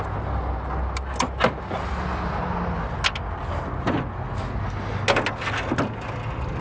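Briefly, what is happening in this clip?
Scattered light clicks and clinks as a car battery's cable and terminal are handled and fitted against metal in the engine bay, over a steady low hum.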